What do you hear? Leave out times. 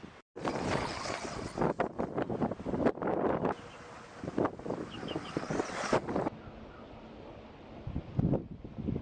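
Radio-controlled short-course truck driving fast on grass, its motor running and tyres churning the turf. The sound changes abruptly several times.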